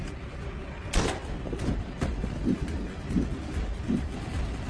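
Film soundtrack with no narration: a low, steady rumble of dramatic score, a single sharp hit about a second in, and a heavy low boom near the end.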